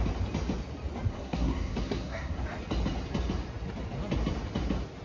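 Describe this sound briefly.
Spinning reel being cranked, reeling in a hooked fish that seems large: a rapid, irregular clicking over a steady low rumble.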